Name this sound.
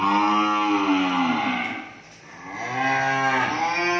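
cow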